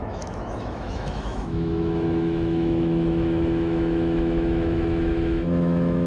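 Mercury outboard motor running at a steady planing speed, with water rushing past the hull. It comes in about two seconds in after a short rushing noise, and its pitch steps up slightly near the end.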